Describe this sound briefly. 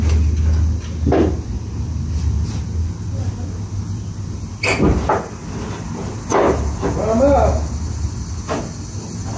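Scattered clanks and knocks of hand tools and metal parts as a Cub Cadet 126 garden tractor is worked on by hand.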